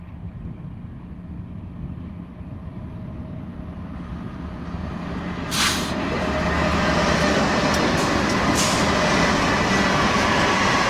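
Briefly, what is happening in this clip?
BNSF diesel-hauled freight train approaching: the locomotive engines' low drone grows steadily louder.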